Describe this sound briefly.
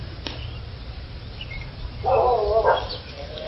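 Animal calls.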